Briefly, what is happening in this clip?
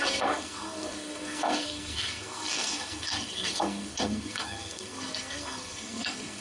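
A metal spatula scraping and knocking against a steel kadai while stirring thick chicken curry, in irregular strokes that are loudest early on and lighter later.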